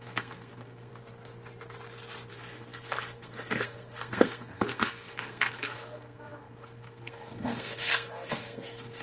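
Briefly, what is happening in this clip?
Plastic wrapping of a parcel crinkling and rustling in short, irregular bursts as it is turned over and handled, over a steady low hum.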